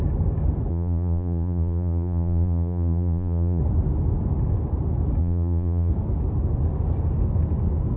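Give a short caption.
Steady rumble of a car driving at highway speed, heard from inside the cabin: tyre and road noise with the engine underneath, plus a few faint clicks.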